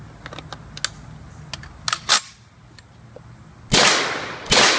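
Saiga-12 semi-automatic shotgun: light metallic clicks, then two sharp clacks as a new feeder goes in and the action is worked, followed by two shots less than a second apart, each ringing out with a long echo.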